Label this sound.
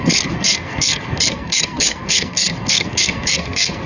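ratchet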